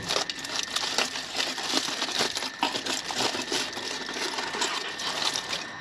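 Aluminium foil crinkling and crackling as metal tongs pull it open around a foil-wrapped jacket potato, with many sharp clicks mixed in. It stops about five and a half seconds in.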